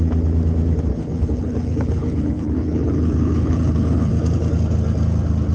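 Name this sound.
race car engine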